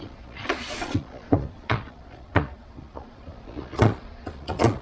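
Hand tools being handled and set down on a cluttered workbench. About six short, sharp knocks and clinks, with a scrape about a second in.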